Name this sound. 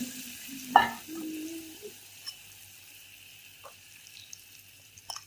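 sizzling oil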